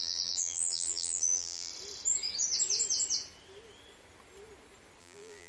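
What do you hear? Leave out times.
Songbirds singing over a faint steady outdoor hiss.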